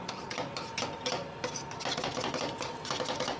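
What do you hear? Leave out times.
Metal spatulas chopping and mixing dry fruits, mawa and milk on a rolled-ice-cream cold plate.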